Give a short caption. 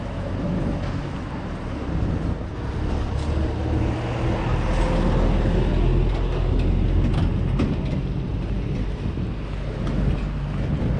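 Street traffic: vehicle engines running and passing close by, among them a box truck turning through the intersection.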